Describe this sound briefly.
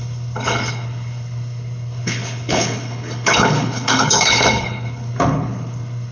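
Metal wrench clanking and clicking against a locked-up Kia four-cylinder diesel engine as it is barred over by hand, in scattered bursts with pauses between. The engine is seized, with rust in one cylinder soaked in an ATF and xylene penetrant. A steady low hum runs underneath.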